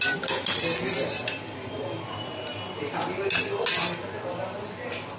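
Metal utensils clinking against a stainless steel bowl of chaat mix: a quick run of clinks at first, then two more sharp clinks a little past halfway.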